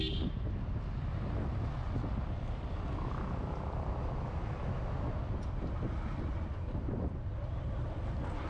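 Wind buffeting a helmet-mounted microphone on a moving motorcycle, a steady low rumble, with the motorcycle running underneath.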